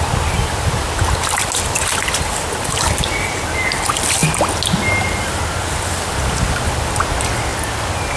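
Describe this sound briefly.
River water splashing and sloshing in irregular bursts as a hooked small wild brown trout is played and taken in hand at the water's surface.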